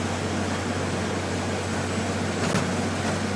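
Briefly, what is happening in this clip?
Steady low engine drone mixed with road and wind noise inside the cab of a truck cruising at highway speed.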